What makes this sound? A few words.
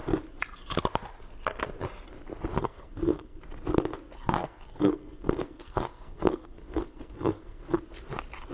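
ice eating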